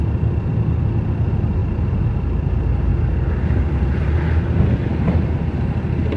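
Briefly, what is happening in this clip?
Suzuki Jimny's engine pulling steadily as it drives over rough, muddy off-road ground.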